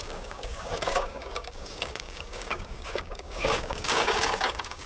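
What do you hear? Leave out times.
Fallen bamboo and brush being pulled and pushed aside by hand.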